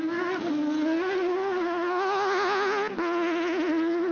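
Off-road racing car's engine running hard at high revs as it drives across a dirt course, its pitch rising and falling, with a brief drop about three seconds in.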